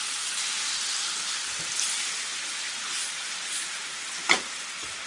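Balsamic teriyaki sauce bubbling and sizzling hard over high heat in a frying pan around pork-wrapped rice balls, reducing to a glaze. Near the end a silicone spatula scrapes and knocks in the pan as the rice balls are moved through the sauce, louder than the sizzle.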